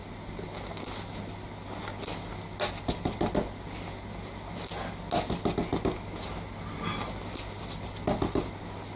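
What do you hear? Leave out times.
Papercraft handling at a desk: light taps and clicks of an ink pad dabbed onto a rubber stamp, and card and paper being moved and pressed, in scattered quick clusters over a faint steady hum.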